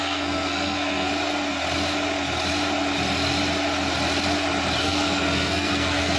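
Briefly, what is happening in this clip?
Sonalika DI-50 RX tractor's diesel engine running steadily under load while its rotary tiller churns through flooded paddy mud. The engine sound grows louder as the tractor comes closer.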